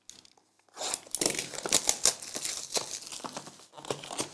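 Packaging on a trading-card box being torn and crinkled open. A run of crackling with many sharp little clicks starts about a second in.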